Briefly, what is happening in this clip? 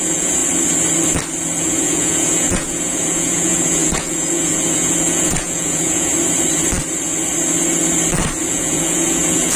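TIG welding arc from a Caldweld TIG 250 GP inverter welder, a steady hiss and buzz.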